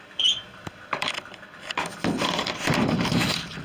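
Handling noise from the camera being wedged into position: a short squeak near the start, a few sharp knocks, then a couple of seconds of scraping and rustling against the microphone with louder knocks in it.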